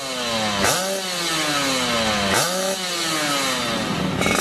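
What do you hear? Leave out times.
Yamaha RX-King two-stroke single-cylinder engine through a BKJ Proseries stainless exhaust, revved repeatedly at standstill, the revs rising sharply and falling back each time. Later the bike is ridden, its revs climbing and dropping over and over.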